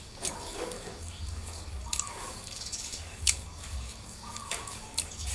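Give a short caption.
Chewing and lip-smacking of a person eating with his hands: a string of irregular wet clicks and smacks, with a faint low rumble coming and going.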